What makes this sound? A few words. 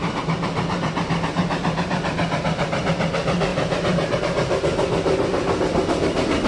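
steam locomotive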